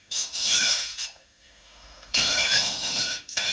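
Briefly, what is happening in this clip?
A slotted metal spoon scraping and clinking against the inside of a stainless steel karahi as it stirs shallow oil, in irregular strokes with short pauses between them.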